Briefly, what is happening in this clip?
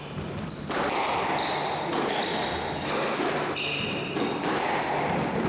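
Squash rally: the ball cracks off rackets and walls again and again. Court shoes give short high squeaks on the wooden floor as the players change direction.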